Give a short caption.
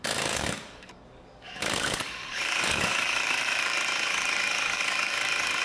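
DeWalt 12V DCH072 compact SDS rotary hammer with its trigger feathered, its chisel bit hammering against a steel test fixture. It gives two short bursts.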